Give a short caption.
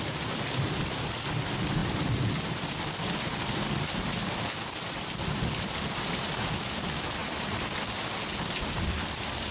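Heavy thunderstorm rain pouring steadily.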